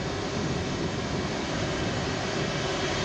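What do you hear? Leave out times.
Airbus A330 airliner's twin jet engines running at taxi power as it taxis close by.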